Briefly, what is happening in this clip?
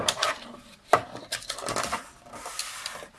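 Paper and card being handled by hand: irregular rustling and rubbing as glued tabs and a patterned paper strip are pressed down onto a card box.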